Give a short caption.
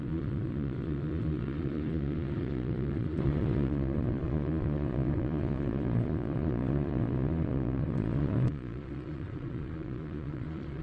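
Car cabin noise while driving.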